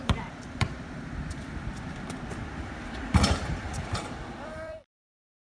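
Basketball bouncing on a concrete driveway: a couple of sharp dribbles, then a louder clatter of impacts about three seconds in. The sound cuts off abruptly near the end.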